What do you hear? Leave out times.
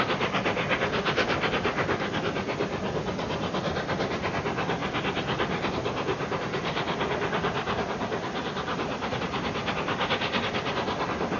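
LNER A4 Pacific No. 4498 'Sir Nigel Gresley', a three-cylinder steam locomotive, working a train with a rapid, even chuffing of exhaust beats heard across the valley. It eases slightly in loudness as it goes.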